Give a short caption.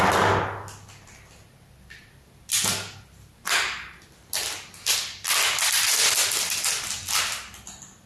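Crinkling clear plastic packaging being worked open by hand to get at a new green whiteboard marker.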